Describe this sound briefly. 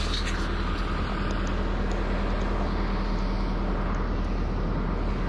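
Bulldozer's diesel engine running steadily close by.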